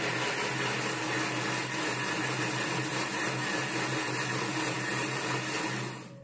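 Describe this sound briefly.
Thermomix food processor chopping onions, its blade running at speed 7.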